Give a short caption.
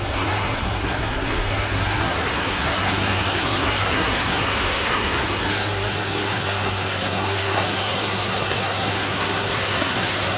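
Railway track maintenance machine working: a steady low engine hum under a dense, even hiss, with a few faint clicks.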